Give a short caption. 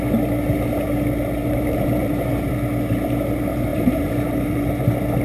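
Riverflow counter-current swim jet heard underwater.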